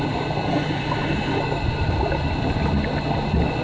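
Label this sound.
scuba bubbles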